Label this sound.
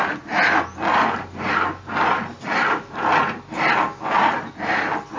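steering rack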